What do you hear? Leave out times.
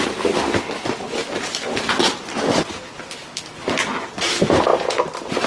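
Cardboard boxes and a boxed roll of saw chain being handled: scattered knocks as things are picked up and set down.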